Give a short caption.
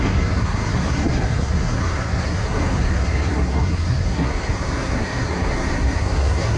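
Wind buffeting the microphone over the steady low drone of a sea-rescue vessel's engines, with the wash of the sea around the stern.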